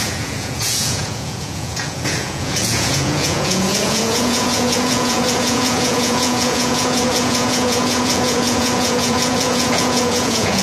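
JL-L2200 kitchen-wipe roll production machine running as it winds a roll: a few short hisses, then the drive's hum rises in pitch as it speeds up and holds steady over a fast, even clicking. The hum dips slightly just before it cuts out near the end.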